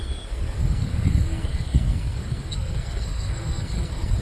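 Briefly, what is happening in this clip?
Irregular low rumble of wind on the camera microphone.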